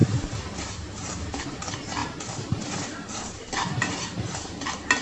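Spatula stirring and scraping semolina around a nonstick pan of ghee in irregular strokes with light knocks against the pan, as the rava is roasted.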